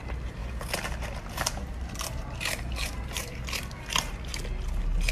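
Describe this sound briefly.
A puppy biting and chewing crisp napa cabbage leaves.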